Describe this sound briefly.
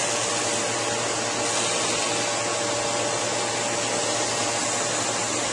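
Busellato Jet Optima S2 CNC machining centre working the edge of a wooden panel: a steady machine whine of several held tones over a continuous hiss. The high hiss swells at times as the tool works along the edge.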